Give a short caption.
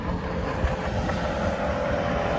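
Wind rumbling on the microphone over choppy water, with the engine of a Hurricane SS 218 deck boat running at speed as it passes.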